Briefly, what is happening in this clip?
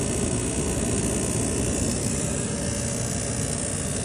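Magic-Pak furnace's inducer motor and fan running steadily, spinning freely now that debris has been cleared from the blades.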